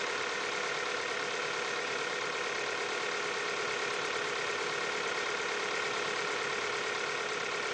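Overhead-cam engine running steadily at very high speed, around 14,000 RPM, a constant mechanical whirr with steady tones and no change in speed.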